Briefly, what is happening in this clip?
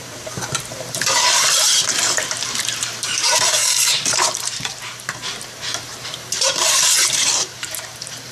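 Metal spoon stirring a pot of thin aloo gosht curry, mixing in freshly added water. About six separate swishing, sloshing strokes, with small clicks and scrapes of the spoon against the pot between them, over a faint steady low hum.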